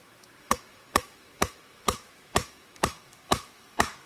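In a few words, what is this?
tool strike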